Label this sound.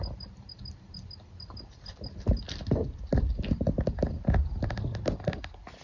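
cricket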